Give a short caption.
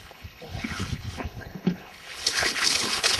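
A large hooked fish thrashing and splashing at the water's surface beside a canoe.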